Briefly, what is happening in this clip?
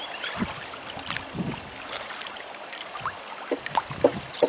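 Small waves lapping along a gravel lakeshore.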